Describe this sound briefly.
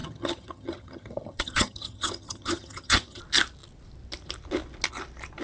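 Close-miked eating of curried chicken leg pieces and rice by hand: chewing and biting, heard as irregular sharp mouth clicks and smacks.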